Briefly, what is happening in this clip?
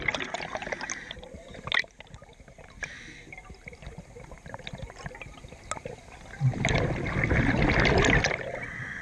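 Scuba regulator exhaust underwater.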